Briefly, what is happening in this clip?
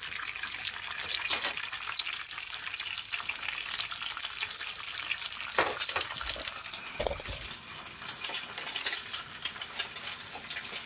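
Egg frying in a hot frying pan: a few clicks and knocks.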